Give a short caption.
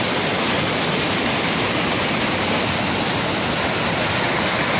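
Steady rush of white water from a mountain creek and waterfall tumbling over rocks.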